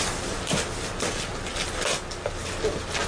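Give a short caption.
Packing tape being cut and pulled on a cardboard shipping box: irregular scraping and rustling of tape and cardboard, with several sharp clicks.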